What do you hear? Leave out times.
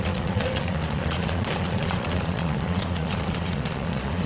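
Steady rain falling.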